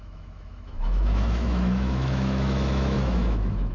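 Excavator's diesel engine idling, then revving up sharply about a second in and holding at high revs for a couple of seconds under hydraulic load before easing back near the end.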